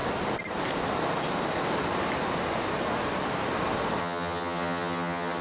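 Steady high-pitched trilling of a crickets' chorus, with two sharp clicks in quick succession less than half a second in.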